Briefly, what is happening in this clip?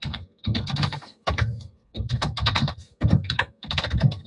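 Typing on a computer keyboard: runs of rapid keystrokes broken by short pauses between words and lines.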